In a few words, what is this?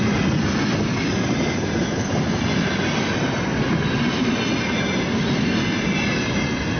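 freight train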